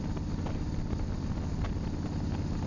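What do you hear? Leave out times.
Motorcycle engine running steadily while riding along an open road.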